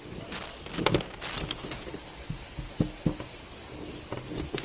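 Chef's knife cutting dry-aged beef trimmings on a metal sheet pan: irregular clicks and scrapes as the blade strikes and slides on the pan, the sharpest about a second in and around three seconds in.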